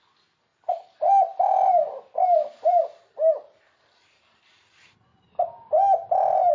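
Spotted dove cooing: two phrases of about six short, arched coos each, the third coo in each phrase drawn out longer. This is the three-note 'kuk 3' call that is used to provoke other doves.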